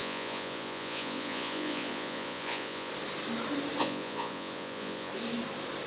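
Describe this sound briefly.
Water running steadily.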